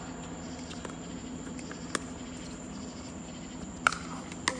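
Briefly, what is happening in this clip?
Pickleball rally: about a dozen sharp pops, irregularly spaced, of paddles striking a hollow plastic pickleball and the ball bouncing on the hard court. A steady low hum and a steady high whine run underneath.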